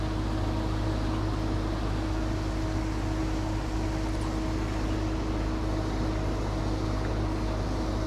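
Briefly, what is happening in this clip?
Pond aerator running: a steady motor hum over the hiss of churned, splashing water.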